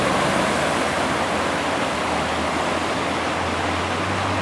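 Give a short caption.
Cars driving through flood water on a street, their tyres hissing through the standing water over a steady rushing noise.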